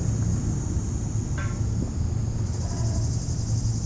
Au bord de la RD 991 près du lac du Bourget côté falaise, avec la chaleur les cigales sont très actives, passage de véhicules sur la route toute neuve .